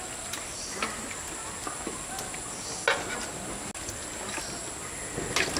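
A spoon knocking against the aluminium pot and the bowl as curry is served out: one sharp click about halfway through and a few lighter knocks near the end.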